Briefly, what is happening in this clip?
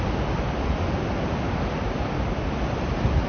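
Steady rushing of the Potomac River's whitewater rapids, with wind buffeting the microphone in low rumbles now and then.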